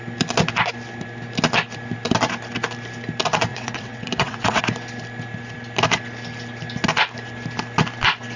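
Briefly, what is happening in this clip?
Knife chopping vegetables on a cutting board: sharp, irregular knocks in short runs with brief pauses, over a faint steady hum.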